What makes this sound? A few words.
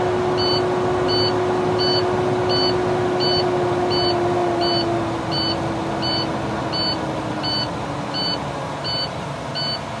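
warning buzzer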